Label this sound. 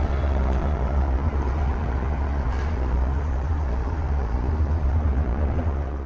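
boat engine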